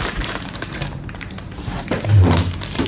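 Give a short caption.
Blind-bag toy packet crinkling as it is handled and opened by hand.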